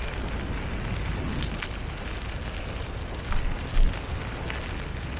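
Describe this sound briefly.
Wind rushing over the camera microphone and bicycle tyres crunching on a gravel path while riding: a steady noisy hiss.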